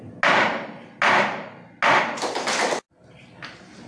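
Wooden gavel struck on a desk three times, evenly spaced, each knock ringing on in the room before the next. They are the ceremonial gavel strikes that formally seal the swearing-in of an official.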